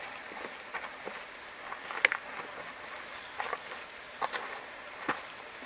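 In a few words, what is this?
footsteps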